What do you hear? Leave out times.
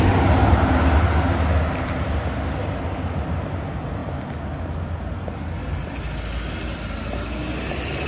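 A motor vehicle's engine passing close by.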